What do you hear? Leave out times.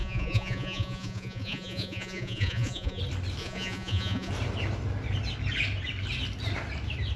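Young ducks and chickens feeding together from a bowl of wet mash: a busy stream of quick pecks, bill clicks and dabbling splashes in the feed, mixed with chirps and short calls, over a steady low hum.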